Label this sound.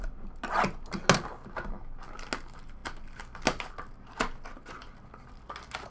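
plastic wrap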